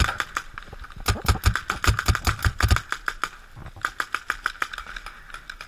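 A paintball marker firing rapid strings of shots, about eight a second, in three bursts, the longest in the middle.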